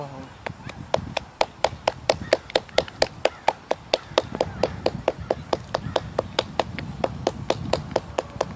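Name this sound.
clapping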